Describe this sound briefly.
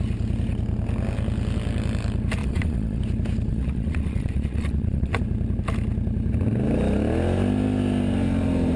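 Can-Am 1000 XT ATV on snow tracks, its V-twin engine running at steady throttle.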